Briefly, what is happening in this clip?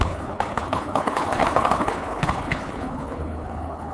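Aerial fireworks bursting in quick succession: a near-continuous run of sharp bangs and crackling that comes in dense waves, swelling and easing off several times.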